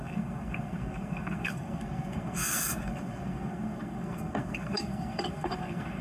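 A steady low hum under quiet eating from a ceramic rice bowl with chopsticks, with a short hiss about two and a half seconds in. Around four and a half to five and a half seconds in come a few sharp clicks and knocks, the first the loudest, as the bowl and chopsticks are set down on the table.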